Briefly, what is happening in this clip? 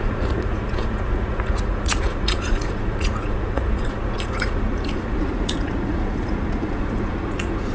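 Close-miked eating sounds of a person chewing and biting crab meat, with wet mouth clicks and smacks at irregular intervals over a steady low hum.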